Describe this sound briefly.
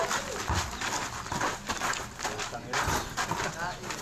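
Players shouting and calling out during a pickup basketball game, over scattered thuds of the ball bouncing and feet on a packed-dirt court.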